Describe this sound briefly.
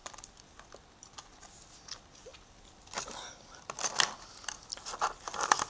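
Stiff plastic blister packs of small eraser toys being handled.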